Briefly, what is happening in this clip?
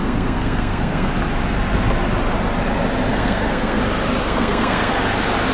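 Car driving on a rough gravel road: steady engine and tyre noise.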